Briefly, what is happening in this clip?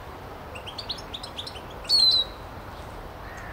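Small songbirds calling.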